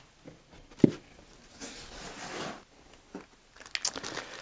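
Plastic packaging rustling as small parts are unwrapped by hand, with a single sharp knock about a second in and light clicks and rattling of small hardware near the end.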